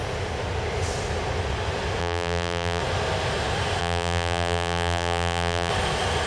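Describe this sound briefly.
Passenger train running slowly, heard from inside a coach: a steady rolling rumble.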